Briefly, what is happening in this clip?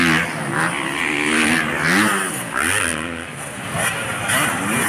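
Several dirt bikes racing on a motocross track, their engines revving with overlapping pitches that rise and fall as the riders throttle on and off over the jumps.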